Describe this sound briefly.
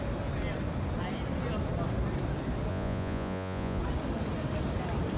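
Busy city street ambience: indistinct chatter of many people in a crowd over a steady low rumble of urban noise.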